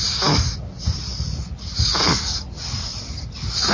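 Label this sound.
baby breathing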